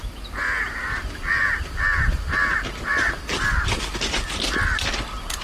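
A crow cawing about seven times in quick succession over a low rumble, with sharp clicks in the second half.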